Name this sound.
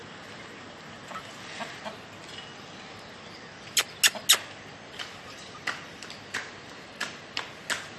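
chicken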